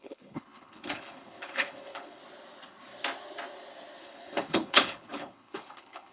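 A few soft footsteps on wooden stairs, then scattered clicks and knocks of an interior door's handle and latch being worked, loudest in a quick cluster about four and a half seconds in.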